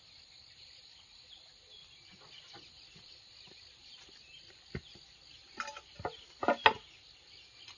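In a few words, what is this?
knocking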